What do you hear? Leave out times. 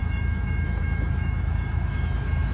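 Approaching CSX train: a low rumble that grows slowly louder.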